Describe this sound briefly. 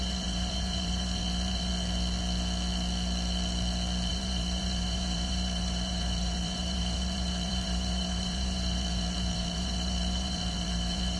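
Steady, unchanging hum of a saltwater reef aquarium's water pumps, heard through the water, with a deep drone and several held tones above it.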